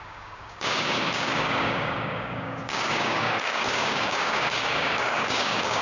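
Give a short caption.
Panda 'Cracker' firecrackers from a pack of 20 going off. About a dozen sharp bangs come in three bursts.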